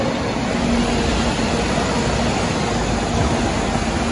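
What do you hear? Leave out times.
Diesel city buses running through a bus interchange: a steady engine hum over traffic noise.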